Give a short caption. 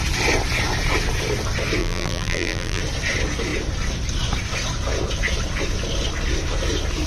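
Cow being milked by hand: rhythmic squirts of milk hissing into a steel bucket with froth already in it.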